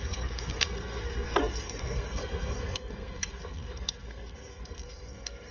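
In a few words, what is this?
phone screen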